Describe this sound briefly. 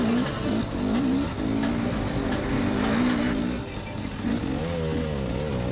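Enduro motorcycle engine revving up and down continuously, its pitch rising and falling again and again as the throttle opens and closes.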